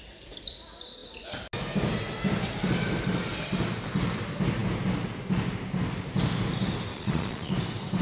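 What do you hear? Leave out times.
Handball match in a large, echoing sports hall: the ball bouncing on the hall floor amid players' and spectators' voices, growing louder in several stretches.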